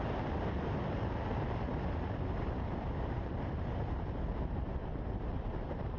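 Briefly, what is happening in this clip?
Steady wind and road rush from an open-top convertible cruising at highway speed.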